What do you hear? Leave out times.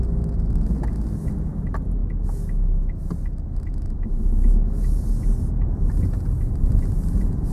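Car engine heard from inside the cabin. It idles with a steady low hum while the car is stopped.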